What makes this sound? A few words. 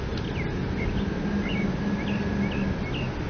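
bird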